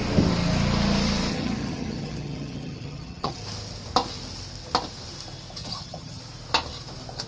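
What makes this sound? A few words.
wok and ladle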